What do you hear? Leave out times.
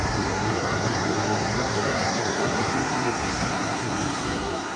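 2013 John Deere 9460R four-wheel-drive tractor's Cummins 15-litre six-cylinder diesel running as the tractor drives past.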